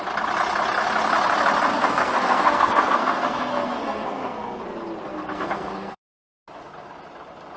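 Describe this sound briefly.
London Transport RT double-deck buses' AEC diesel engines running as the buses pull away and drive past, heard in three short takes.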